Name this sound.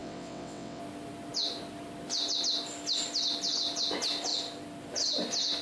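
toy mouse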